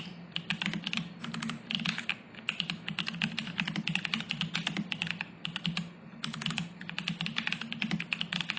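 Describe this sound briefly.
Fast, continuous typing on an Aquila mechanical keyboard with lubed Sp-Star Polaris Purple switches in a polypropylene plate and ABS Cherry-profile keycaps, with no dampener in the case.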